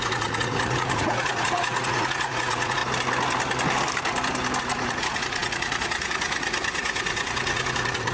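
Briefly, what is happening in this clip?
Old crawler bulldozer's engine running steadily with a chugging beat as the machine drives forward and climbs its tracks onto a car; its low note drops away and comes back several times.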